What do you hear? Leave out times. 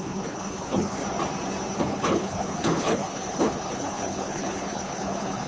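Plastic pipe extruder running with a steady machine hum.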